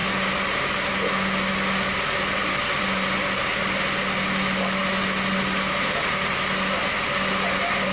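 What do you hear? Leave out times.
A steady machine hum: a low buzz under an even hiss, unchanging.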